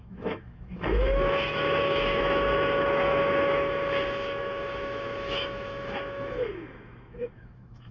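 Vacuum cleaner motor switched on about a second in, running at a steady whine for about five seconds, then winding down near seven seconds. Its hose is clearing dust from an opened laptop. Light clicks of handling follow.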